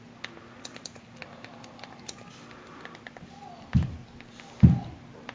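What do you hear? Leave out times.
Scattered light clicks from navigating and selecting keys on a Fire TV on-screen keyboard with the remote.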